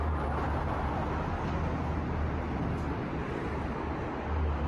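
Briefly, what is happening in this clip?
Steady hum of city street traffic heard from high above the street, with a continuous low rumble underneath.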